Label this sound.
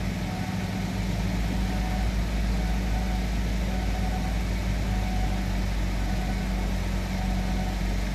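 railroad crossing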